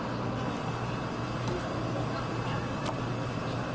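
Fish market background: a steady low hum under a wash of water-like noise, with one sharp click about three seconds in.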